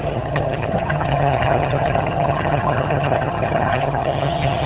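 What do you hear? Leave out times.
Underwater ambience picked up by a camera in its waterproof housing: a muffled low water rumble that swells and fades, under a steady mid-pitched hum.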